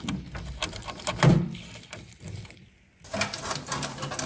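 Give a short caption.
Hands working on a dirty desktop computer's parts: two spells of dense clicking, tapping and scraping.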